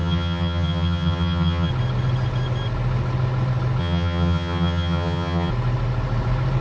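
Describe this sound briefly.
Tractor engine running steadily, heard from inside the cab.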